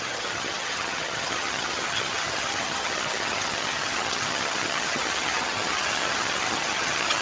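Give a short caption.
Steady rain falling on tree leaves and wet ground, an even hiss of drops.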